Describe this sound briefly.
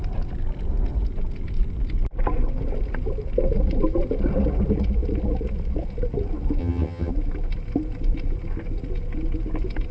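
Muffled underwater noise picked up through a camera housing.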